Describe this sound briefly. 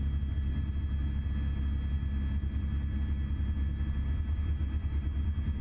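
Eurocopter AS350 B3 single-turbine helicopter in steady forward flight, heard inside the cockpit: a loud, constant low drone of rotor and engine with several thin steady whines above it.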